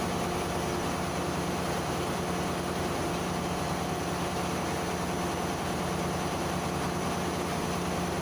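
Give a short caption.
Steady drone of running engine-room machinery aboard a ship: a constant low hum with a few steady tones over it, unchanging throughout.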